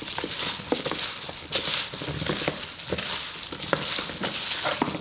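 Hands mixing cornstarch-coated Chinese eggplant pieces in a plastic bowl: steady rustling and squishing, with small irregular clicks as the pieces knock together and against the bowl.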